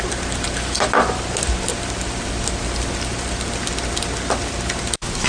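Scattered small clicks and taps of a screwdriver and metal Meccano parts being handled while a pivot bolt is screwed in, the sharpest about a second in, over a faint steady hum.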